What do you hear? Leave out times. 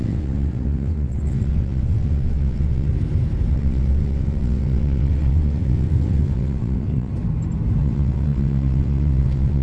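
Road noise inside a moving car.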